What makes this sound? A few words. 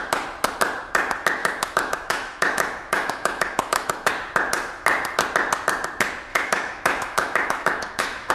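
tapping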